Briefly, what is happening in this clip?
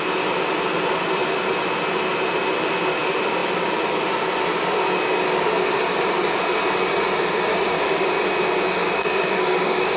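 EF65 electric locomotive standing with its cooling blowers running: a steady fan-like whir with a constant humming tone.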